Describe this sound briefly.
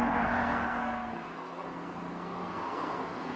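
Lotus Exige S's supercharged engine at full throttle in several passing shots, its pitch climbing through each gear and dropping at the shifts.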